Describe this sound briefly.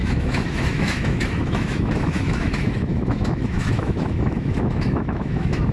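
Pakistan Railways GRU-20 diesel-electric locomotive working hard as it pulls a passenger train away, heard from the leading coach: steady engine and wind noise with wheels clattering over the rails.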